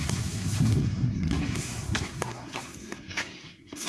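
Footsteps on soil and rustling of ginger leaves as hands move through the plants, with scattered small clicks and crackles. It is louder in the first two seconds and fades after that.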